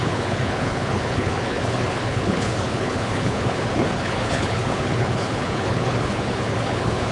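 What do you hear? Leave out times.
Steady room hiss with a low hum, broken by a few faint soft clicks.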